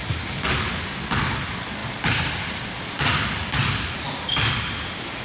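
A basketball being dribbled on a gym floor, with a sharp bounce about every second. A couple of short high squeaks come near the end.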